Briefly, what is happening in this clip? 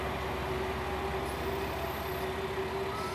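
A JR KiHa 40-series diesel railcar running in along a station platform.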